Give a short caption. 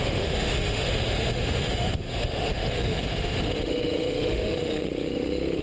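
KTM 690 SMC's single-cylinder engine riding at speed over a steady rush of wind and road noise.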